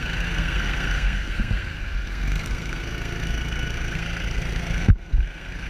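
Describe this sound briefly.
Onboard sound of a CRG Centurion rental kart's 270 cc engine at racing speed, its pitch rising and falling with the throttle through the corners.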